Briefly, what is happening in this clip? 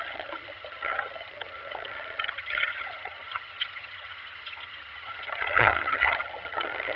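Muffled underwater water noise with bubbles and gurgling. It swells now and then and carries a few sharp clicks and knocks.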